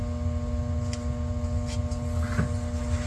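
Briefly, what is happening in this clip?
A few faint clicks and light rattles of small parts being handled while fitting the washer and clip pin onto a UTV's shifter linkage.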